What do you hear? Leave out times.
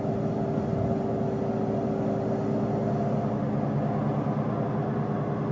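Iveco Crossway LE bus's Cursor 9 inline-six diesel engine running, heard from inside the bus.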